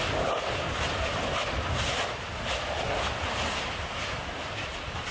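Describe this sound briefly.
Kīlauea fissure eruption: a steady, rushing noise of lava fountaining and venting gas, with a low rumble beneath and frequent crackling pops throughout.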